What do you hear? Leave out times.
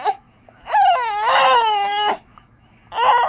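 Three-month-old baby cooing in high-pitched vowel sounds: a short coo.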